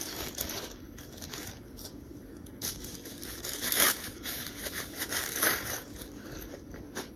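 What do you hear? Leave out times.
Clear plastic bag and white paper wrapping crinkling and rustling as a handbag is unwrapped by hand.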